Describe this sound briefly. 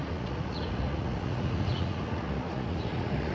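Downtown traffic ambience.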